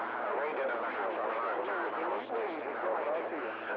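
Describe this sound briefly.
A distant station's voice coming in over an AM radio receiver, band-limited and hard to make out.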